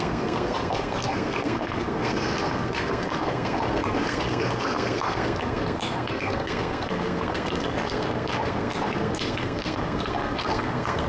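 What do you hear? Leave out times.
Bernese mountain dog puppy licking and smacking peanut butter off a metal spoon: a long, irregular run of small wet clicks and lip smacks.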